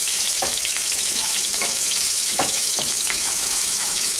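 Garlic slices and slit green chillies sizzling in hot refined oil with mustard seeds and cumin, the tempering for a fried rice. A wooden spatula stirs them and scrapes the pan in short strokes every half second or so.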